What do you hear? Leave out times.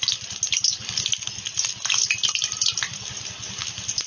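Papad-wrapped samosas sizzling as they deep-fry in hot oil in a kadai: a dense crackling hiss full of small pops.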